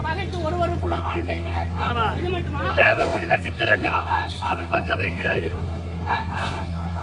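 A man's voice speaking in long rising and falling phrases, over a steady low electrical hum.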